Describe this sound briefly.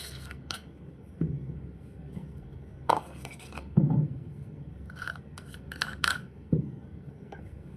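Serrated metal blade scraping old grease out of a Makita DHR243 rotary hammer's gear housing: irregular scrapes and clicks of the blade against the housing.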